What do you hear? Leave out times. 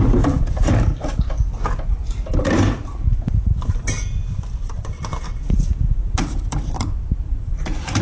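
Irregular plastic knocks and clicks from handling a Keurig single-cup coffee maker.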